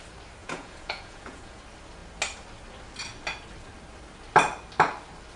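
Steel spoon clinking and scraping against a ceramic plate and a metal springform cake tin as crushed biscuit crumbs are pushed off into the tin. Scattered clinks, with the two loudest about half a second apart near the end.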